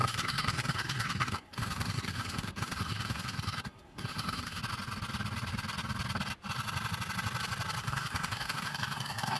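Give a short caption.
Wood being cut by hand with a Japanese pull saw, in rapid back-and-forth strokes.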